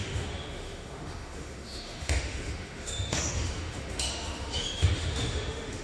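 Indoor handball play: a handball thudding on the hall floor and being caught at irregular intervals, with sports shoes squeaking briefly on the court, in a large echoing sports hall.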